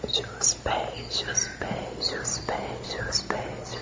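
A woman whispering close to the microphone: soft, breathy whispered speech with short sibilant hisses.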